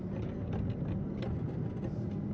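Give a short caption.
Miniature garden-railway locomotive running along its track.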